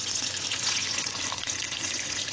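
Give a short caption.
A small vivarium waterfall trickling and splashing steadily.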